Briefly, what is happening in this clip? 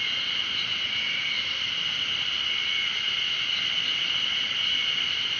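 A chorus of insects singing in a steady, high-pitched drone, with fainter flickering chirps just above and below the main pitch, over a light hiss of forest ambience.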